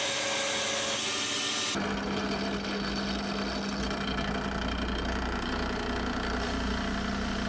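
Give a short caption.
Workshop power tools cutting and drilling a pen blank.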